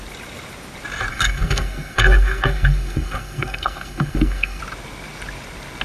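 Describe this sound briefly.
Water lapping and splashing against the plastic hull of a small RC boat, with irregular knocks and low thumps.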